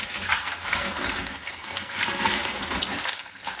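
Thin plastic carrier bag and packaging crinkling and rustling as groceries are pulled out by hand, with a crackle of many small clicks.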